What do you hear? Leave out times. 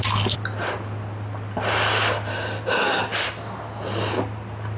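A person eating very spicy instant noodles: short sharp breaths through the mouth against the heat, chewing, and a few small sharp clicks. A steady low hum runs underneath.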